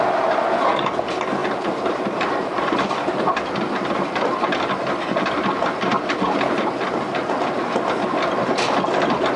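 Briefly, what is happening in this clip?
Yukarigaoka Line 1000 series rubber-tyred people mover heard from inside a passenger car as it pulls away.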